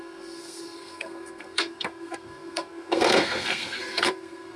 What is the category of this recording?
Sound effects > Other mechanisms, engines, machines